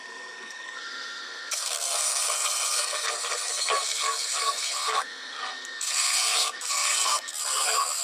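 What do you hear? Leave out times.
A turning chisel cutting a spinning wooden blank with veneer inlays on a wood lathe, shaving it smooth in repeated passes. The cutting comes in bursts.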